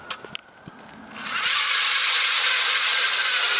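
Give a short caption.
ION 40V lithium-battery electric ice auger boring through about 18 inches of lake ice: a steady electric motor whine over the scrape of the blade in the ice.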